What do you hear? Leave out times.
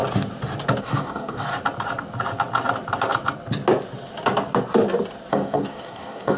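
A screwdriver turning the cover screws of a perforated sheet-metal multimeter case, with irregular clicks, scrapes and light metal knocks as the screws are worked and the cover is handled.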